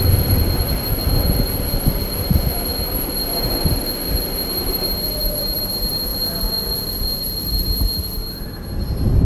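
Altar bell rung without a break through the elevation of the consecrated host, marking the consecration: a steady, high, unchanging ring that stops shortly before the host is lowered.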